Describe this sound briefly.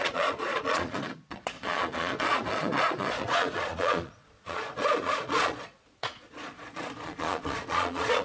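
Hand saw cutting wood in quick back-and-forth strokes, stopping briefly several times.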